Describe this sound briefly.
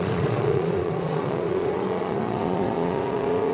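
Several demolition derby cars' engines revving at once, their pitches rising and falling over one another, with a few short bangs.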